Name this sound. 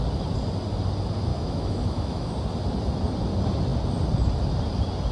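wind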